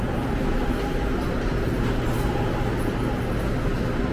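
Seoul subway train running, a steady low rumble with a faint hum and no break.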